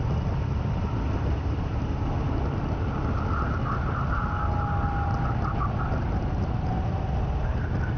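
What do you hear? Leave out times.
Two-seater go-kart driving at speed, its motor whining in pitched tones that rise and fall, over a heavy low rumble of wind and vibration on the kart-mounted camera.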